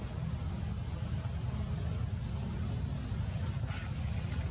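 A loud, steady low rumbling noise, rough and without any clear pitch.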